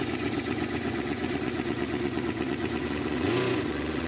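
Cison model V8 engine in an RC crawler running with a rapid, even firing beat while it drives its transmission in high range. About three and a half seconds in it revs up briefly and drops back.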